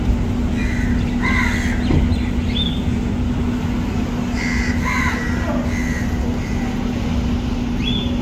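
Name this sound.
bird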